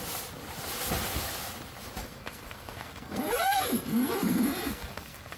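Bedding rustles as a sleeping bag is spread over an air mattress. A little past halfway comes a short cry that rises and then falls in pitch, followed by a few lower, shorter pitched sounds.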